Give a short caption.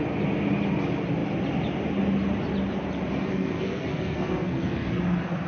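A motor vehicle's engine running close by: a steady low rumble with a humming note that shifts in pitch.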